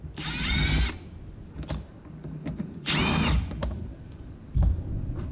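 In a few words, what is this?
power tool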